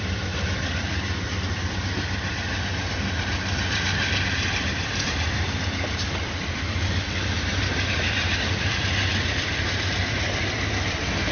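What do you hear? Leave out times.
Amtrak passenger train pulling past at low speed.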